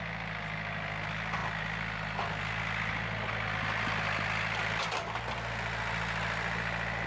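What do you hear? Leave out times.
John Deere 4600 compact tractor's diesel engine running steadily, growing louder as the tractor draws near.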